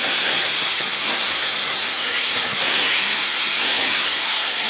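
A steady, loud hiss of noise, with faint low tones underneath.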